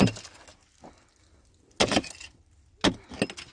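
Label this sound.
tool strikes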